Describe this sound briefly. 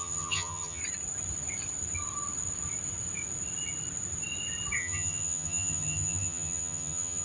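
Steady high-pitched drone of insects.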